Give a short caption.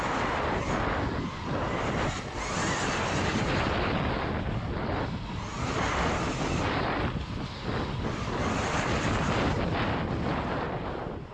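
Riding an electric KTM Freeride dirt bike on a dirt track, heard from a helmet-mounted camera.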